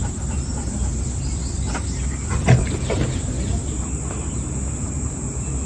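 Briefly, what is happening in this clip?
Outdoor background of small birds chirping over a steady, high-pitched insect drone.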